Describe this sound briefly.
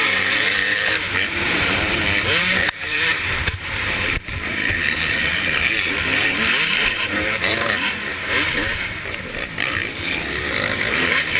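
KTM 250SX two-stroke motocross engine raced hard, the revs rising and falling over and over with throttle and gear changes, heard from the rider's helmet camera. The loudness dips briefly a few times.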